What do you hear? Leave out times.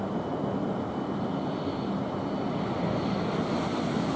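E5-series Shinkansen trains running on the station tracks.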